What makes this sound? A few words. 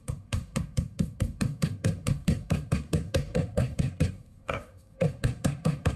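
rolling pin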